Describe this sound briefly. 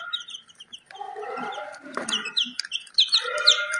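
Young desi chicks cheeping: a dense, continuous run of short high peeps from the whole brood.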